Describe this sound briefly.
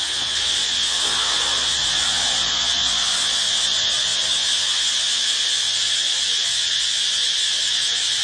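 Steady, high-pitched insect chorus shrilling without a break over a faint hiss.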